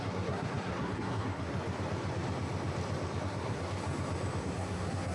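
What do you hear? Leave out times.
GE 44-ton diesel switcher running as it rolls slowly past, its engines giving a steady, fast low throb.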